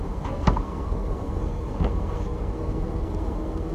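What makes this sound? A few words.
boat hull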